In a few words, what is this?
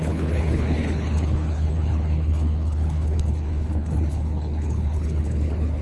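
dog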